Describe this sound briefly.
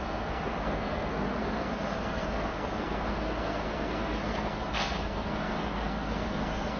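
Norfolk Southern diesel freight locomotive running as it rolls slowly past with its train, a steady loud engine rumble over wheel and car noise. Three sharp clanks stand out.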